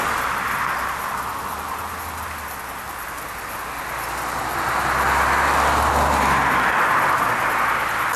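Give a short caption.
Road traffic passing.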